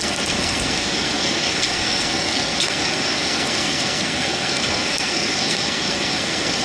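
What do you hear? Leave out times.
Steady outdoor background hiss with an insect chirping in a fast, even run of high-pitched pulses that pauses now and then. There are a few faint clicks.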